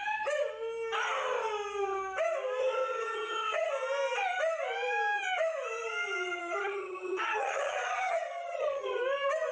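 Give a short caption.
Several Siberian huskies howling together, overlapping wavering howls that slide up and down in pitch without a break.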